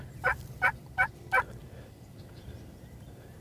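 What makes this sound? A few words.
turkey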